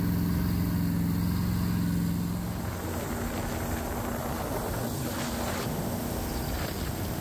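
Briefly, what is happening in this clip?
Jet boat's LS-swapped V8 running at a steady speed while towing, a loud drone held at one pitch.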